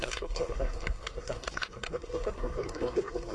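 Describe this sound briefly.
Muffled water noise picked up by a camera underwater.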